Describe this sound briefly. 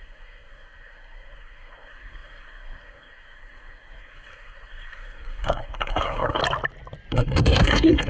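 Seawater splashing and sloshing right at the microphone as the camera is dipped to the sea surface.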